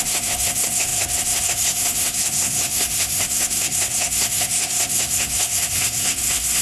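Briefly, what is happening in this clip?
Elmer's #25 wobbler steam engine running on compressed air, ticking away with a rapid, even beat of exhaust puffs from its oscillating cylinder.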